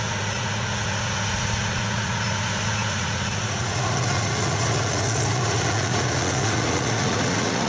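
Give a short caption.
John Deere 8420's six-cylinder diesel engine running steadily under heavy load, pulling a deep tillage cultivator at full working depth.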